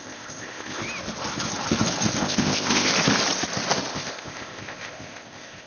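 A small dog sled team passing close by on packed snow: the sled's runners hiss and the dogs' paws patter. It grows louder as it approaches, is loudest about two and a half seconds in, then fades as it moves away.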